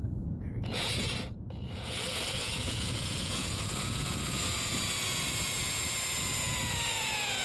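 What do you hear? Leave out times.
Cordless drill driving a self-tapping roof screw through a metal roof plate.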